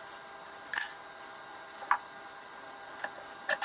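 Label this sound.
cordless drill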